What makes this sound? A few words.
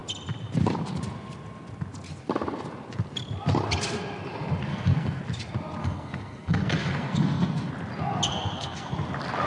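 tennis ball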